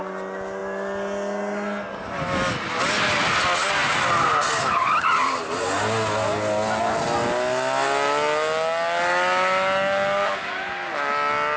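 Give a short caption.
Trabant rally cars' two-stroke twin-cylinder engines revving hard as they pass at speed. The pitch climbs through each gear and drops at each shift.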